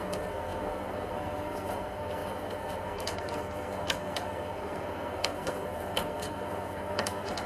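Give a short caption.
Scattered light metallic clicks and scrapes of a small screwdriver picking at a gib adjustment screw whose head has broken off, in a milling machine's head casting.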